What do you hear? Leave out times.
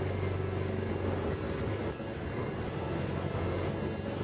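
Quad bike (ATV) engine running steadily as the machine is ridden.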